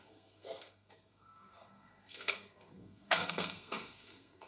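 Metal dishes clattering: a few light knocks, then a louder clatter of small metal bowls and spoons on a metal serving tray about three seconds in, as the tray is set down on a wooden chopping board.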